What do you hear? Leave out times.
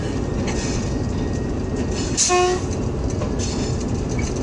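Hitachi HBU-20 diesel-electric locomotive running steadily, heard in the cab as the train rolls slowly into a station.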